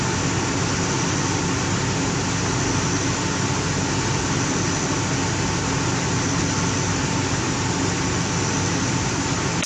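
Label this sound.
air rifle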